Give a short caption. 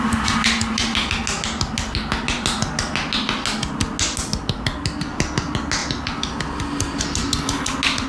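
Fingertips tapping and pressing on a cream-covered face during a facial massage.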